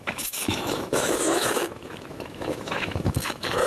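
Close-miked slurping of rice vermicelli noodles in spicy broth: several long, loud, noisy slurps drawn in one after another, with short pauses between them.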